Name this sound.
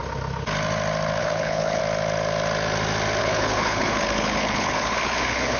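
tractor engine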